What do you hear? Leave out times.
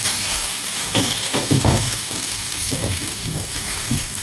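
Red onions and red pepper sizzling in a hot frying pan cooked without oil, a steady hiss, with a few knocks and scrapes as a silicone spatula scrapes them out.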